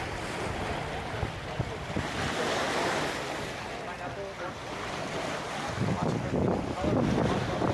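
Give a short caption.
Small sea waves washing and splashing against rocks along the shore, with wind buffeting the microphone.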